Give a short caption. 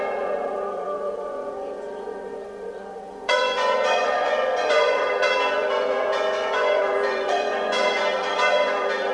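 A set of church bells swung and rung by hand by a team of bell ringers. The bells strike in overlapping clusters, each with a long ringing tail.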